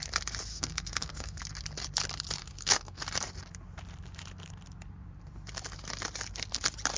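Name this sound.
card wrapper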